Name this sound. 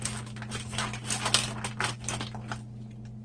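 paper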